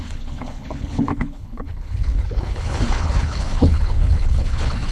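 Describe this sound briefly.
Wind rumbling over the microphone and water splashing and slapping against the hull of a small sailing dinghy under way, with scattered sharp splashes.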